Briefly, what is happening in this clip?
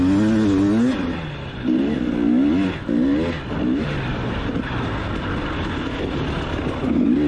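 Dirt bike engine revving in repeated bursts of throttle, its pitch wavering up and down, with short lulls between pulls as the rider eases off, riding a race course.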